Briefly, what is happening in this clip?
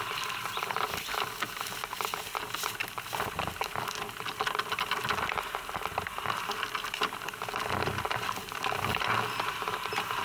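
A bicycle rolling along an asphalt path with a dense patter of ticking, mixed with the knocks of a horse's hooves as it walks on the path just ahead.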